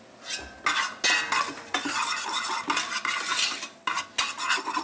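Metal spoon scraping and clinking against the inside of a stainless steel stockpot as mushrooms and olives are stirred in it. It starts about half a second in, with a few sharp knocks of the spoon against the pot.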